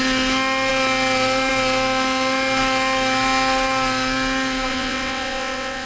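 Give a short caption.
Ski-Doo T3 mountain snowmobile's two-stroke engine running at a steady high pitch under throttle.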